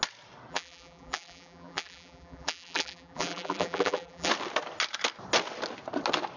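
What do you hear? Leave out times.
A hammer repeatedly smashing a plastic toy refrigerator.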